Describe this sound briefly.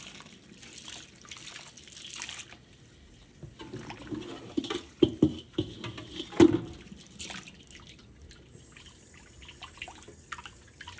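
Tap water running and splashing into a rusting steel wok in a stainless steel sink while it is scrubbed with a sponge. A few sharp metal clunks stand out.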